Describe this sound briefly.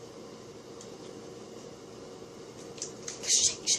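Small objects handled on a table.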